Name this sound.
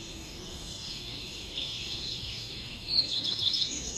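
birds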